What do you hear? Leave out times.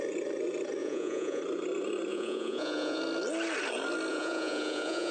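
Simulated diesel engine sound from the sound unit on a 1:10 Tamiya Unimog 425 RC truck, its pitch rising and falling with the throttle as the truck crawls. The sound changes abruptly a few times.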